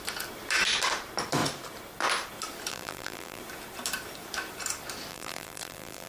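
Scattered clicks and clinks of a folding metal multi-tool being worked against a spot welder's plastic front panel and its fastenings. The loudest clack comes about half a second in, with two more sharp clicks shortly after, then lighter ticking.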